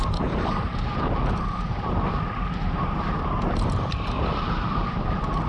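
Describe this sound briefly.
Wind rushing and buffeting over the microphone of a camera on a moving bicycle, with a steady higher whine running through it.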